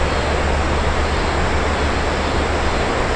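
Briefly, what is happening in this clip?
Steady rushing of a shallow river flowing over riffles, with a constant low rumble underneath.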